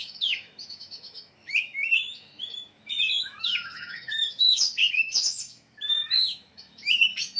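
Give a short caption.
Oriental magpie-robin (kacer) calling and singing.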